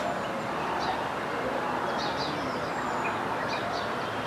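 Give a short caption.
Dawn chorus of birds: many short, high chirps and calls scattered throughout, over a steady background hiss.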